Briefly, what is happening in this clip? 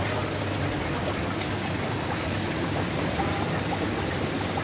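Steady running, trickling water with a low hum underneath.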